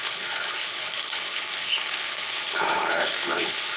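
Shrimp frying in a nonstick skillet: a steady sizzle with fine crackling. A brief voice-like sound comes about three seconds in.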